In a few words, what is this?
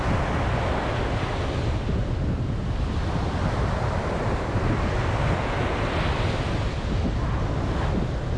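ocean waves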